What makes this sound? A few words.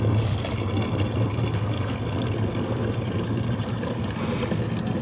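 water pouring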